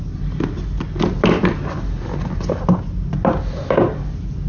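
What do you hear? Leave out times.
A cardboard smartphone box being handled and opened: several sharp taps and scrapes.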